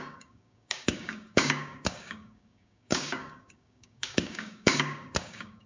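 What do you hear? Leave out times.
Automatic axial lead feeder indexing a taped strip of axial resistors.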